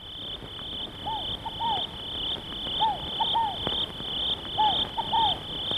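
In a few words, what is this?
crickets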